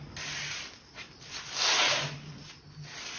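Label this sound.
swishing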